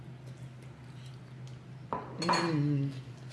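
Metal cutlery clinking and scraping against a ceramic bowl while eating, with a brief hummed vocal sound about two and a half seconds in and a run of quick light clicks near the end as the bowl is lowered.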